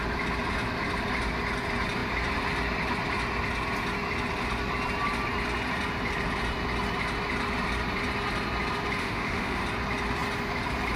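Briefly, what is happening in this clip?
Steady diesel locomotive engine sound from a model railway's sound-equipped locomotives, running evenly without change.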